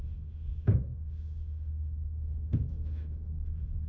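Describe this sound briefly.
Carpentry work on wooden trim: about six sharp wooden knocks and clunks spread through.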